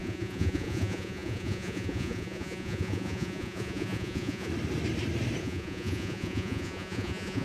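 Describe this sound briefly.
A freight train of tank wagons rolling past on the rails.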